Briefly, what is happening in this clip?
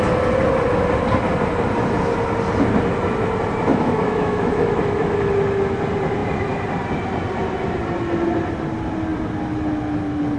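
JR West 221 series electric train running, heard from inside the motor car KuMoHa 221-55: traction motor and gear whine over wheel and rail noise, with a few knocks from rail joints.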